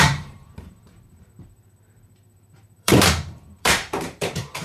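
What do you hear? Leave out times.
A thrown TV remote control hitting hard surfaces with loud, sharp smacks.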